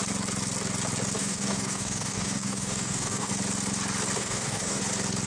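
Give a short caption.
Small gasoline engine of a water pump running steadily, the pump feeding a sluice box through a hose, with water rushing out of the sluice into the creek.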